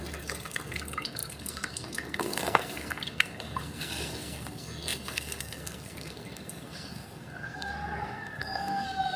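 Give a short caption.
Water dripping and trickling into a plastic strainer basket as wet filter cotton is squeezed out and rinsed with water from a plastic bottle, with scattered small taps.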